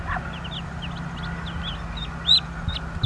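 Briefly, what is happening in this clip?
Muscovy ducklings peeping in rapid, high chirps over a steady low rumble.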